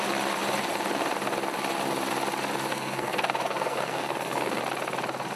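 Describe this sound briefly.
Helicopter hovering overhead with a rescue basket slung on a long line: steady rotor and engine noise.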